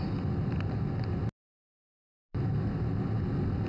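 Steady low rumbling background noise, broken by about a second of dead silence in the middle where the audio drops out.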